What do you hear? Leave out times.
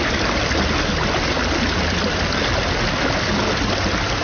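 Shallow stream water flowing and splashing over rocks and stones, a steady, unbroken babble.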